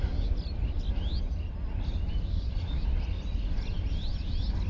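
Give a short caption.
Container freight train rolling slowly past with a steady low rumble, and many birds chirping over it.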